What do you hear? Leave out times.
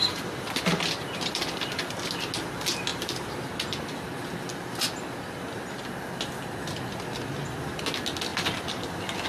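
Ragdoll kittens' claws clicking and scrabbling on a wooden cat climbing frame and scratching post.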